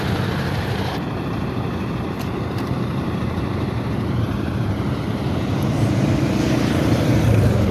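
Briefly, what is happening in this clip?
Heavy truck's diesel engine running close by, with road traffic.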